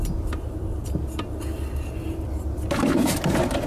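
Camping-stove gear being handled: faint clicks and taps while a Jetboil burner and its fuel canister are fitted together, then about three seconds in a louder burst of clattering and rustling, with a sharp knock near the end.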